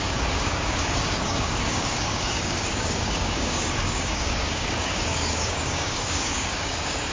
Berlin Dresdener Str, Waldemarstr. - starlings on construction cranes
starlings on construction cranes. a bunch of new appartment houses have been built here recently. former berlin wall area, they call it now engelshöfe.